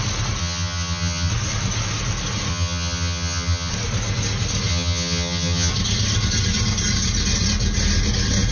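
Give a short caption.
Chevelle SS 454's V8 engine idling steadily with a deep, even rumble.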